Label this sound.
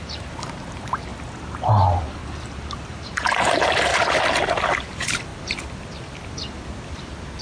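water splashing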